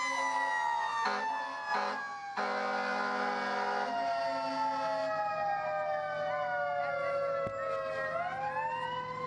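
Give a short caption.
Fire truck sirens wailing, several overlapping.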